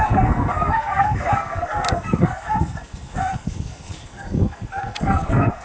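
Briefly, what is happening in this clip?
Border collie pup barking in quick, repeated yips, in several bouts, over a low wind rumble on the microphone.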